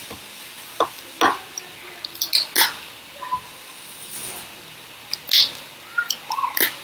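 Handling of whiteboard markers: a few short sharp clicks and taps, the loudest about five and a half seconds in, from marker caps and the marker tip knocking on the board. Near the end come faint squeaks of a marker tip drawing on the whiteboard.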